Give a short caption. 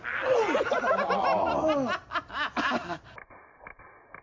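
People laughing and snickering.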